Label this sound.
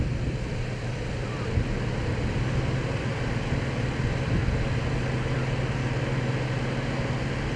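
thunder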